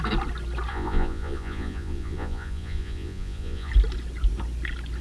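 Underwater sound picked up by a submerged camera: a steady low rumble with air bubbles crackling and popping in the water. Two brief dull thumps come about four seconds in, half a second apart.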